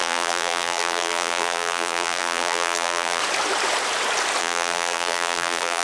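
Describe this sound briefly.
Small rocky woodland stream running over stones.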